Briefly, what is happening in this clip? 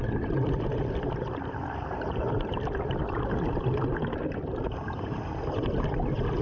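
Underwater sound of a diver breathing through a regulator, with air bubbling and gurgling out.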